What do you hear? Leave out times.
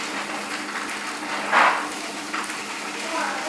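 Tofu slices frying in oil in a nonstick pan, a steady sizzle.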